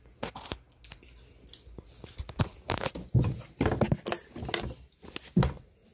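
Irregular knocks, clicks and rustles close to the microphone, with a cluster of louder ones in the middle and a sharp knock near the end, from a phone camera being handled and moved about.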